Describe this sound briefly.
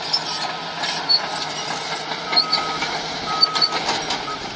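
Caterpillar D6T crawler dozer's diesel engine running under load with clanking tracks.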